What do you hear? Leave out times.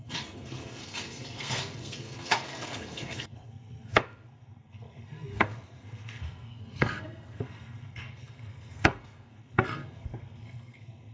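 Kitchen preparation sounds.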